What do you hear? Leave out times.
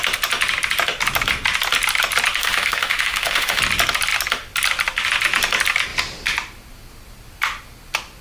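Fast typing on a computer keyboard.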